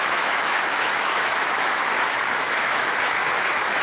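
Large theatre audience applauding, a dense, steady clapping that holds an even level.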